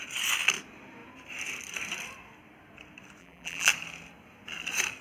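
Plastic toy race car handled on a concrete floor: scraping and rolling noises, with a couple of sharp plastic clicks near the end.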